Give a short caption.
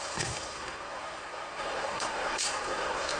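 Knife blade chopping at a branch in a few sharp strikes.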